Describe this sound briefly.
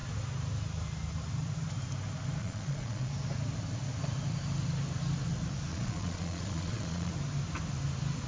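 Steady low rumble and hiss of outdoor background noise, with a few faint clicks.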